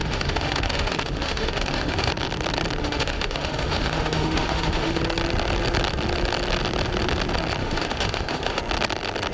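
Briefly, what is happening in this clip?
Racing kart engine at race pace, heard onboard.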